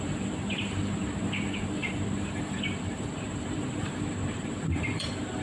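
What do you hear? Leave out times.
Light clinks of metal cutlery on ceramic.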